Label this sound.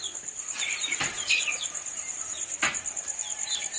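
digging bar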